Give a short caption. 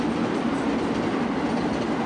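Loud steady rumble of a passing vehicle.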